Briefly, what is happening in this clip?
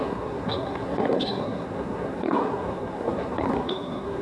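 Tennis ball struck back and forth in a long baseline rally.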